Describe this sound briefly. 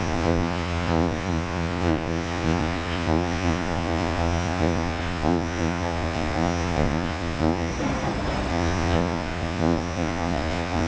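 Paddle Steamer Waverley's 1946 Rankin & Blackmore triple-expansion steam engine running under way, its cranks and connecting rods turning with a loud, steady mechanical clatter and a regular beat.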